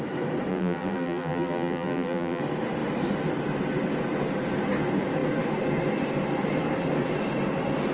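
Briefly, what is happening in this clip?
Steady low rumbling noise with faint rattling, unbroken throughout.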